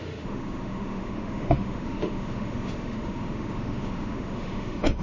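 Car running with a steady low hum, with two sharp thumps, one about one and a half seconds in and one near the end.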